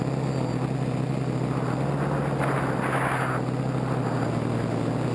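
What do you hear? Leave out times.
Three-motor electric FPV tricopter in flight, recorded from on board: a steady, close propeller drone that shifts slightly in pitch.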